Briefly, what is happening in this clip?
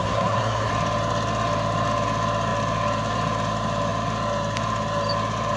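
Tractor engine running steadily under load as it pulls a seed drill through tilled soil.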